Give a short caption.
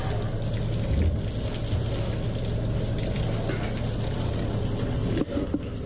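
Water gushing steadily from a boat's deck-wash pump hose as the deck is washed down, over a steady low hum. The owner says the pump is getting blocked.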